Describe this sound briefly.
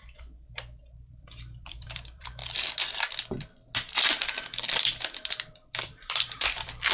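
A foil trading-card pack being handled and torn open, its wrapper crinkling, while the cards inside slide and click against each other.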